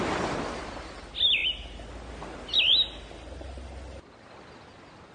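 Outdoor nature ambience fading in: a steady noisy background with two loud, short bird calls, each a quick falling whistle, about one and a half and two and a half seconds in. The background drops to a lower level near four and a half seconds in.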